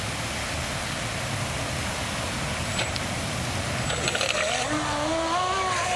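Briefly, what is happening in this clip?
Quarter-scale radio-controlled shovelnose hydroplane running at speed across the water.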